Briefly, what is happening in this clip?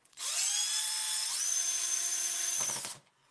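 Porter-Cable cordless drill drilling down into the sculpture's base.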